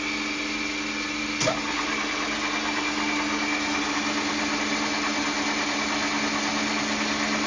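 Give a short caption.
Transformer oil filtration plant running.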